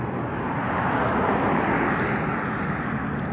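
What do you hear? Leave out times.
Street traffic: cars driving by on a multi-lane road with a steady low engine hum.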